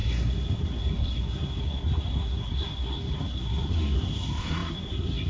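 A chicken clucking in the background, one short call about four and a half seconds in, over a low rumble and a thin steady high-pitched whine.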